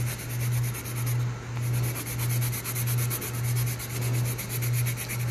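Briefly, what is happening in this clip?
Pencil sketching on paper, with faint scratching strokes.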